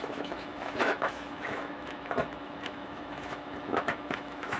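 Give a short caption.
Maxxis Raze cyclocross tire being worked onto a Velocity A23 rim by hand and with a plastic tire lever.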